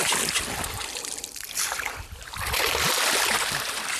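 A hooked tarpon thrashing and splashing at the surface beside the boat, still lively and fighting. There are two bouts of splashing, one at the start and another about three seconds in.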